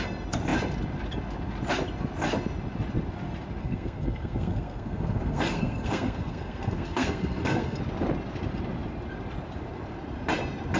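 Passenger coaches rolling slowly past as the train pulls out, their wheels clacking over the rail joints in pairs about half a second apart, over a low rumble.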